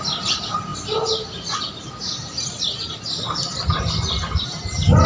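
Small birds chirping repeatedly in the background, many short high calls over a faint steady ambience. A brief, louder low rumble rises near the end.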